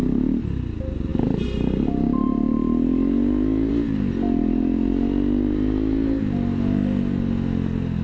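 Motorcycle engine under way, its pitch climbing as it accelerates and dropping at gear changes about four seconds in and again near six and a half seconds.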